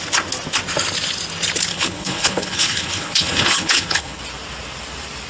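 Slime being squeezed and kneaded by hand, giving a run of faint crackles and sharp little pops that stop a little past halfway through.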